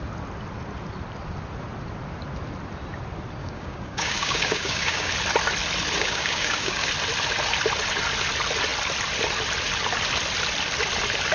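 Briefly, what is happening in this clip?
Spring water trickling quietly through a muddy seep, with a few low bumps.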